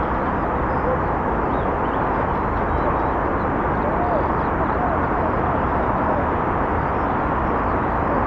berlin, tempelhofer feld: rollweg - the city, the country & me: taxiway
birds, sound of freeway a 100
8 May 2010, 16:47